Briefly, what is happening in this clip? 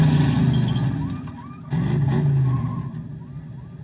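A vehicle siren wailing in two long rising-and-falling sweeps.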